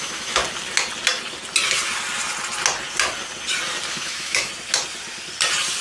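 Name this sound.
spatula stirring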